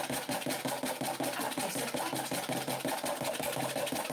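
A fork or hand whisk beating a foamy slime mixture in a plastic measuring jug: a fast, even clatter of many strokes a second.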